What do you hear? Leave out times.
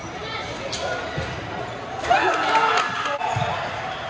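Futsal ball being kicked and bouncing on an indoor court floor, the thuds echoing in a large sports hall, amid shouting from players and spectators.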